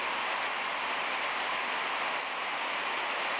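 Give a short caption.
Torrential rain pouring down, a loud steady rush of water.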